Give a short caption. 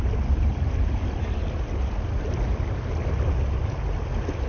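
Steady rush of a shallow creek flowing over gravel, with a heavy low rumble of wind buffeting the microphone.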